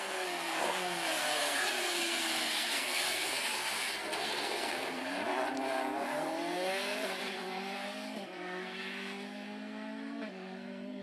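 Rally car engines at full throttle on a stage, revving hard and dropping back at each gear change, the pitch falling and then climbing through the gears.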